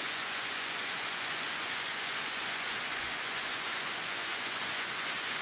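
Freezing rain falling steadily, an even hiss with no let-up.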